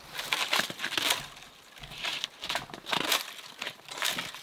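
Footsteps through low brush, with shrubs and conifer branches brushing against clothing: irregular swishing and crunching several times a second.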